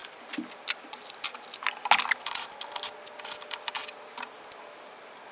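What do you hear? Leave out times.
Irregular light clicks, taps and rattles of hands handling small parts and lifting a battery pack's plastic cover off.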